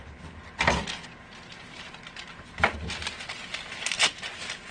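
Handling noises from packing orders at a desk. There is a sharp knock about a second in, another near three seconds, and two more close together near four seconds, with rustling between them.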